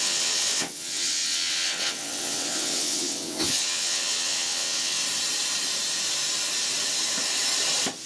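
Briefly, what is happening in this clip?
CNC plasma cutter torch cutting steel plate: a loud, steady hiss from the arc and air jet.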